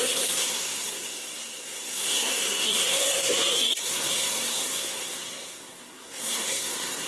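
Jeweler's rotary handpiece spinning a green carving-wax rod while a flat graver shaves it, a hissing scrape that comes in a few stretches. It is loudest from about two to three and a half seconds in, with a faint whine, and breaks off abruptly.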